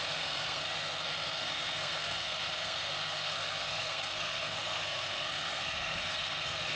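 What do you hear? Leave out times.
Soosan JD-800 crawler rock drill drilling into rock: a loud, steady din of the rig's engine and drilling gear, with compressed air blowing rock dust out of the hole.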